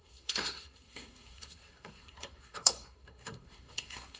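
Scattered light metallic clicks and taps of small parts being handled and fitted by hand at the front wheel knuckle, with one sharper click about two and a half seconds in.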